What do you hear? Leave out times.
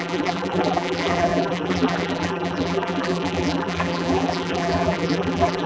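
Otters chirping: a string of short, high, falling chirps repeated over and over, over a steady background hiss.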